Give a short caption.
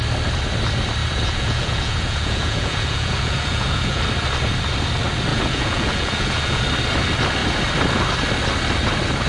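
Motorcycle on the move, engine running steadily under heavy wind rumble on the microphone.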